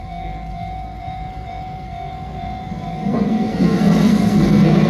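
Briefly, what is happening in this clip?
Japanese level-crossing warning bell ringing in even repeated dings.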